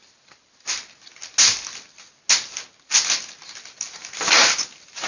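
Pages of a paper CD booklet being turned and handled: a run of about six short rustles and flaps, the loudest about one and a half seconds in and again near the end.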